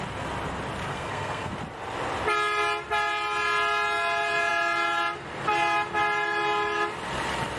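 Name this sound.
air horn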